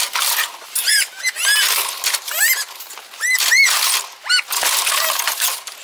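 Small birds chirping busily in quick rising-and-falling notes, over sharp metallic clanks and rattles from the steel cattle crush and its gates.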